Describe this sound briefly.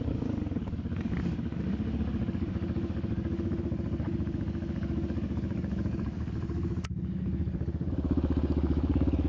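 Sport quad's engine running while riding.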